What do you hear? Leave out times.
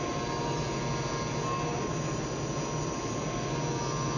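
EMAR ECNC8040CM BT30 CNC machining centre running, its spindle turning and the cutter milling a metal block: a loud, steady machining whine.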